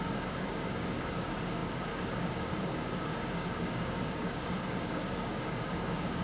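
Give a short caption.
Steady hum and hiss of kitchen machinery at a stove where beef fat is simmering in water in a wok to render tallow. The hum holds level throughout, with no sizzling, popping or crackling standing out.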